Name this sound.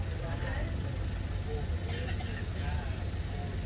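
bus engine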